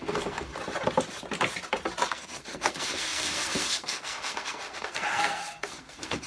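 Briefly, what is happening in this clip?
Cardboard packaging rubbing and scraping as an inner box is slid out of its outer box, with many small knocks and rustles.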